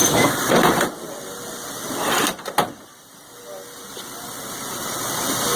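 Room noise with handling noise: a few sharp clicks and rustles as cloth brushes the phone's microphone. The sound goes muffled and nearly drops out about three seconds in, then slowly comes back.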